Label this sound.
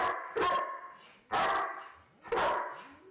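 dog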